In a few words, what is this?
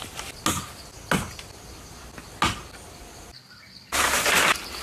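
chopping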